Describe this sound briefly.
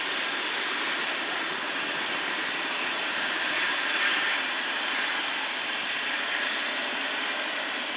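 Eurocopter EC135 air-ambulance helicopter running on the ground with its rotor turning: a steady turbine whine and rotor noise.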